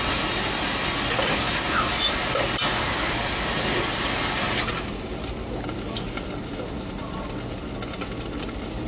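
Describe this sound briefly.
Metal spoon stirring, scraping and clinking against a stainless steel saucepan while meatballs in tomato sauce are spooned out. The first part is quieter with a faint steady hiss.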